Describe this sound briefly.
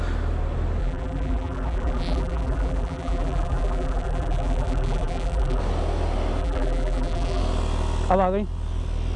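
Portable 12-volt electric air compressor running steadily as it inflates a repaired tubeless scooter tyre up to about 30 PSI.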